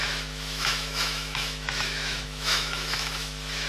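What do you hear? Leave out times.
A man breathing hard and rhythmically through exercise.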